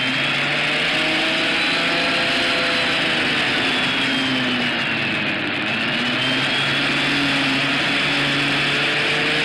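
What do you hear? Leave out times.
Husqvarna 316E corded electric chainsaw running and cutting through logs.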